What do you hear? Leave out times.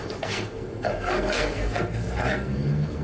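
Plastic covers and panels of a Xerox 6204 wide-format printer being shut by hand: a series of knocks and clicks.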